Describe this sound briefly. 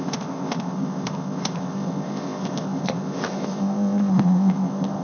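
Baitcasting reel being cranked through a topwater retrieve.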